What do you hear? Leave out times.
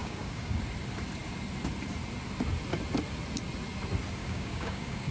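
Steady hum of a Boeing 777-300ER airliner cabin, with a few sharp knocks and rustles from the seat area.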